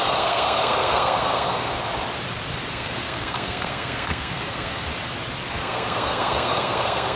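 A person breathing slowly and deeply while lying face down: one long breath starting just after the beginning and another near the end, close to the microphone.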